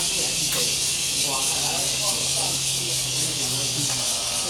Fuyang St., Da’an Dist., Taipei City - at the park entrance
at the park entrance, Many elderly people are doing aerobics, Traffic Sound, Cicadas cry
Zoom H2n MS+XY